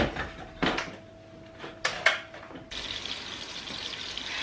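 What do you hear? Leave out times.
A plastic blender jar is knocked and clicked into place on its base.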